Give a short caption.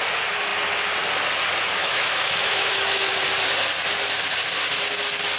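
N-gauge model electric train running on plastic-roadbed sectional track: a steady hiss of wheels on the rails with a faint motor hum.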